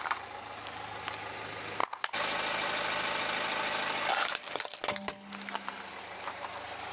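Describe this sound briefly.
Car engine running as the car rolls over plastic toys, with bursts of cracking and crunching as each toy breaks under the tyre, several times over.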